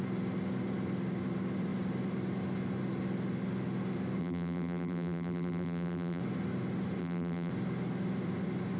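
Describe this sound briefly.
Steady in-flight drone of a Cessna P210 Centurion's turbocharged six-cylinder engine and propeller, heard inside the cabin: an unchanging low hum with several even tones over a wash of noise.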